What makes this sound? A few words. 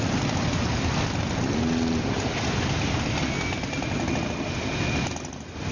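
motorcycles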